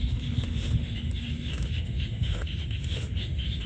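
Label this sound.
animal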